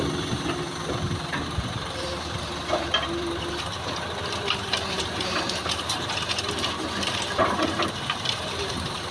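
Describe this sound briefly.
Hitachi excavator's diesel engine running under working load.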